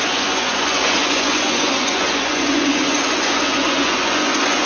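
Several robot vacuums running at once, a steady motor and brush hum with a held tone and a few faint clicks as they work through water beads on a tile floor.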